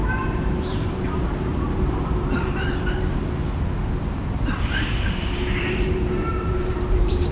Soundscapes > Nature
Recorded in a densely-forested park during the day, some birds and general park ambience with some people chatting in a background. Recorded with Reynolds 2nd Order Ambisonics microphone, the audio file has 9 tracks, already encoded into B-Format Ambisonics. Can be encoded into binaural format.